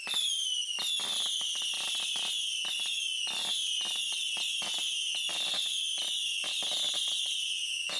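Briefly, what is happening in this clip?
Fireworks whistling: a continuous run of shrill whistles, many overlapping, each falling slightly in pitch, with scattered pops and crackles throughout.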